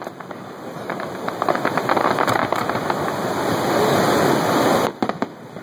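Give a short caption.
Aerial fireworks going off: many sharp pops and bangs.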